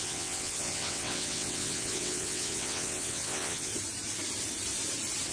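Corded handheld electric sanitizer sprayer hissing steadily as it puts out a fine mist, getting briefly louder a few times.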